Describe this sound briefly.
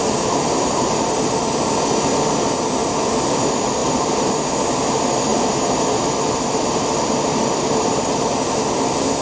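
Homemade 3D-printed gas turbine (model jet engine) running steadily at constant speed: a loud, even rush of exhaust with high turbine whines held at one pitch.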